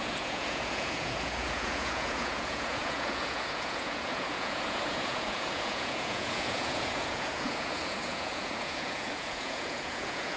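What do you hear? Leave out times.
Small sea waves washing steadily onto a stony shore.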